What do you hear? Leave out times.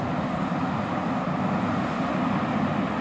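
Combine harvester running steadily as it harvests corn, an even machine noise with no changes.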